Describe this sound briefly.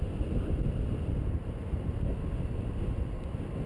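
Wind noise from the airflow over the microphone in gliding flight: a steady, heavy rushing that swells and eases.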